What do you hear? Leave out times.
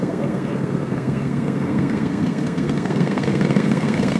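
Gas engine of a radio-controlled Pitts Special model biplane running in flight, its pitch shifting as it manoeuvres.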